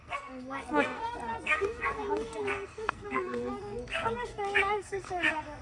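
A dog whining and yipping in a run of short, pitched cries that bend up and down.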